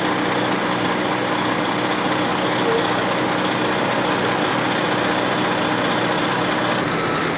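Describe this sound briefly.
Fire truck engines running steadily: a constant hum under a steady hiss.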